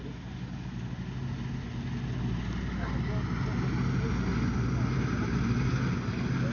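1991 Sampo-Rosenlew 130 combine harvester running steadily while it cuts and threshes winter barley, its diesel engine and threshing mechanism growing gradually louder as it comes closer.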